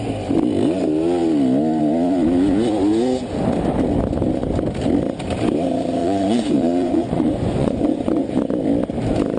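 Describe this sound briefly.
Beta 300 two-stroke enduro motorcycle engine revving up and down over and over as it is ridden hard over rough dirt, heard close up from on the bike. Frequent knocks and clatter from the bike over the bumps.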